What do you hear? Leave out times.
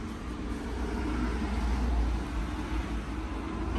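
Steady low rumble of road traffic.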